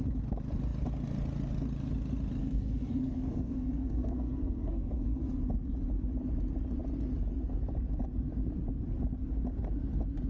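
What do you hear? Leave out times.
Steady low rumble of wind and road noise on the microphone of a camera carried on a moving bicycle.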